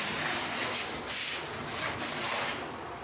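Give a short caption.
Fabric of a padded tripod carry case rustling and scraping as a folded tripod is slid into it and the bag is handled.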